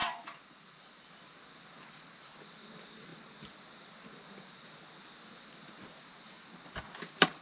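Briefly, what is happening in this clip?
Insects trilling steadily at a high pitch, with a few sharp knocks over it.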